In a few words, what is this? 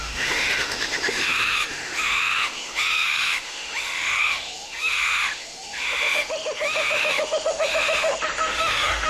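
chimpanzee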